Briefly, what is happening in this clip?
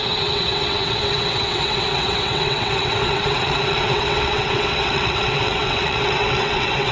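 F-22 Raptor's Pratt & Whitney F119 turbofan engines running: a steady jet whine of several held tones over a constant hiss.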